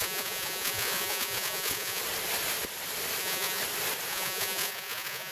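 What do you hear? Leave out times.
Water rushing and splashing down a rocky cascade.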